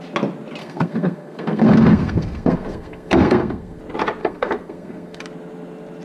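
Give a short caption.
Hands handling a plastic rotary-tool case and a right-angle attachment: scattered clicks and knocks.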